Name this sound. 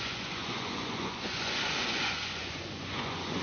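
ocean waves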